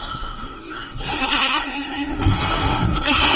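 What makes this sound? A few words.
goat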